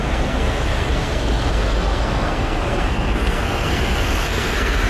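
Steady outdoor rumble and hiss: wind buffeting the microphone over distant road traffic, with the hiss growing brighter about three seconds in.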